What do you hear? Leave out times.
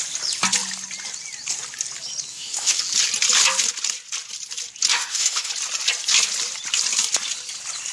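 Splashing and sloshing in shallow muddy pond water as carp are caught by hand, coming in short irregular bursts.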